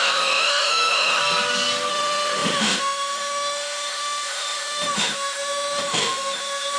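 A small electric power-tool motor running at steady speed with a constant whine, punctuated by a few sharp clicks or knocks; the whine drops slightly in pitch near the end.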